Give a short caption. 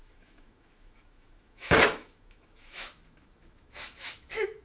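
Scattered sharp knocks and clicks.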